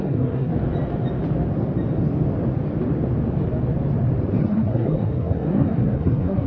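Steady low rumble of a crowded hall, with indistinct murmur and movement of many people and no clear voice standing out.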